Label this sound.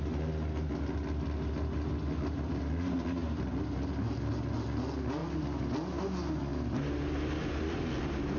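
race car engine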